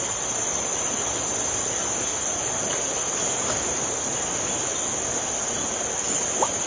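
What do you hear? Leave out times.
Steady, high-pitched insect chorus of crickets and similar insects, running without a break.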